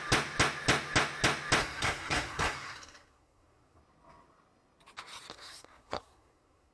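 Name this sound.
propane cannon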